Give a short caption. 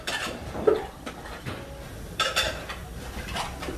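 Gloved hands mixing and turning a pot of cooked rice in a metal pot: irregular rustling and scraping against the pot's sides.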